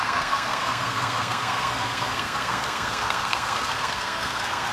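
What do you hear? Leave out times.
Model railway steam locomotive and freight wagons running past on the track: a steady rolling rattle of small wheels on rail with a low motor hum underneath.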